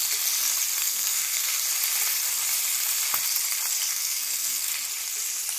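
Masala-coated chicken wings sizzling steadily as they shallow-fry in a little hot oil in a frying pan, while a metal spatula turns the pieces over, with a light tap about three seconds in.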